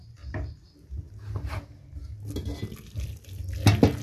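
Hot water poured in a thin stream from an aluminium kettle into an aluminium basin over dried salt fish, faint trickling and dripping that builds in the second half, to soak the salt out of the fish. Scattered light clicks, with a sharper knock near the end.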